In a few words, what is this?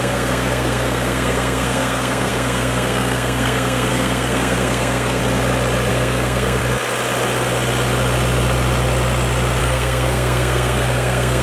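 skid steer engine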